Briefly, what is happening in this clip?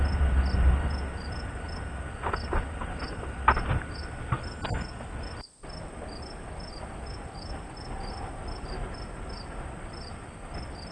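Insects chirping in a steady, even rhythm of high pulses.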